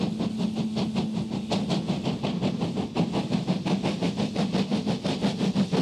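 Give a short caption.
Andrew Barclay saddle tank steam locomotive hauling a train of goods wagons, its exhaust beating rapidly with hissing steam from the cylinder drain cocks.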